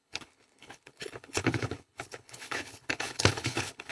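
Handling noise from a packing box: cardboard, foam packing and papers rustling, with scattered small knocks and clicks as things are moved about.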